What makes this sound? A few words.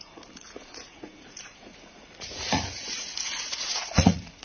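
rustling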